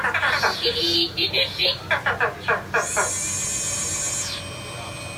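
A person laughing in short, rhythmic bursts among voices, then a high steady hiss lasting about a second and a half, and a faint steady hum near the end.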